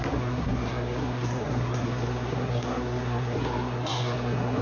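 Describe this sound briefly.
Liquid poured from a carton into an empty plastic Vitamix blender jar, splashing around the blade as it fills. A steady low hum runs underneath.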